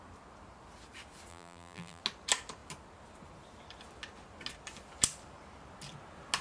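Scattered sharp clicks and clacks from handling the action of a Daystate Huntsman Regal PCP air rifle as it is readied to shoot. The loudest comes about two seconds in, a single sharp clack about four and a half seconds in, and a quick double click near the end.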